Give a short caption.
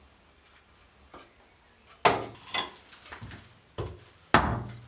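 Split firewood logs knocking and thunking against each other and the stone floor as they are handled and set down, a long run of sharp wooden knocks.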